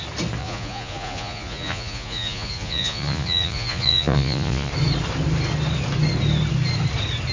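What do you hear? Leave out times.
Many quail peeping continuously in short, high chirps, a dense overlapping chorus from the caged flock.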